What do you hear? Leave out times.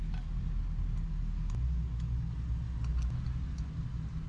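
A steady low mechanical rumble, like a motor running, with a few faint clicks.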